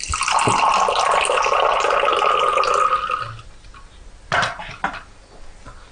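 Tea poured in a steady stream from a metal teapot into a small tea glass, lasting about three and a half seconds. About four seconds in there is one sharp metallic knock as the teapot is set down on the metal tray.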